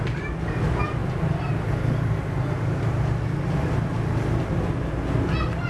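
Steady low roar of a high-pressure LPG gas burner under a wok, with banana cake batter frying in the oil.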